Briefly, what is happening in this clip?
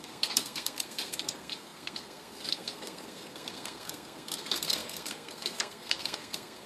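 Hail mixed with rain pelting down: a steady rushing hiss with scattered sharp clicks of hailstones striking hard surfaces.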